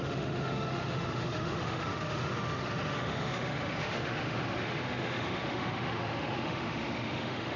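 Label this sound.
diesel locomotive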